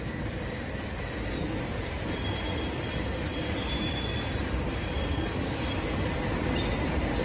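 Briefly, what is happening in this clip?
TGV inOui high-speed train pulling slowly into the station, its running rumble growing louder as it nears, with high wheel squeals coming and going several times.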